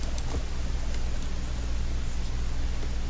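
Scattered faint clicks of a computer mouse and keyboard over a steady low hum, with two sharp clicks in quick succession near the end.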